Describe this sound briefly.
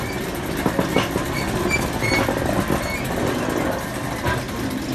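Class 08 diesel shunter's English Electric six-cylinder engine running as the locomotive moves along the track with a van in tow.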